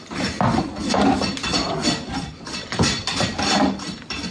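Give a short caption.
Farrier's hand nippers cutting and scraping at an overgrown horse chestnut, the horny growth on the horse's leg.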